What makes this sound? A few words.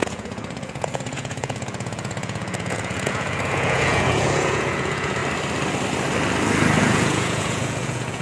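vehicle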